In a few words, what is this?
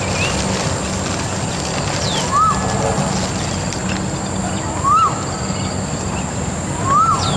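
animal call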